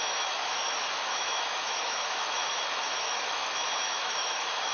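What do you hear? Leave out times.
Kwik-Way portable valve seat cutter running steadily, cutting the pocket for a new exhaust valve seat in a Model A Ford engine block. It makes an even, high motor whine over a rushing hiss that does not change.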